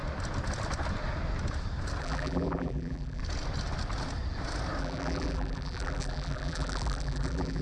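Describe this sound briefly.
Wind rushing over the camera microphone and tyres running on hard-packed dirt as a downhill mountain bike descends a jump trail at speed, with the bike rattling over the rough ground.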